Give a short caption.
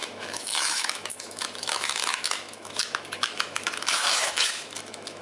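Clear plastic wrapping crinkling and rustling as a tablet is pulled out of it by hand.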